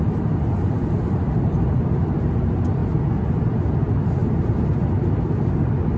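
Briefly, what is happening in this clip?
Steady rumble of airflow and engine noise inside the economy cabin of an Airbus A350-1000 in flight, with a few faint clicks.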